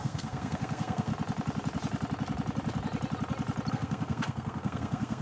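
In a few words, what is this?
boat engine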